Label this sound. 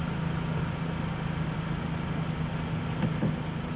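car door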